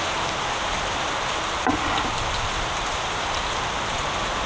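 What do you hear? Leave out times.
A spoon stirring and scraping a thick spice marinade paste in a clay bowl.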